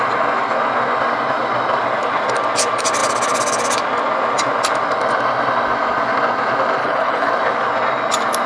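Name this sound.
drill press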